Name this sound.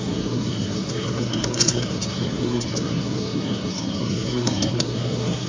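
scissors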